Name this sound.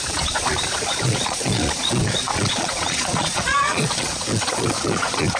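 wild boar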